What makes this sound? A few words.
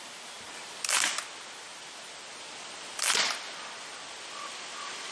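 BB gun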